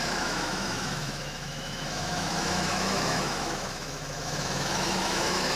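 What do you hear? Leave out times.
Urban street traffic.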